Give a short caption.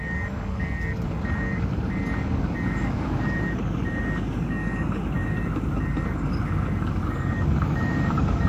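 Komatsu D51PX crawler dozer's diesel engine running as it works.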